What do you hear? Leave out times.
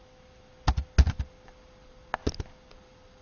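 Computer keyboard typing in three short bursts, with single mouse clicks between them, over a faint steady hum.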